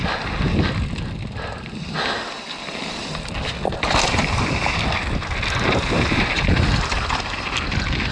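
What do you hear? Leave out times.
Downhill mountain bike ridden fast on a loose dirt trail: wind rushing over the microphone, tyres crunching over dirt, and the bike clattering and knocking over bumps.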